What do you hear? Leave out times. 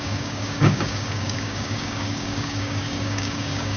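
Coarsely blended chilli paste frying in hot olive and sunflower oil.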